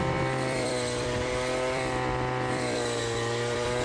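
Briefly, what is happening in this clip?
Small two-stroke petrol engine running hard, its pitch wavering up and down as the load changes.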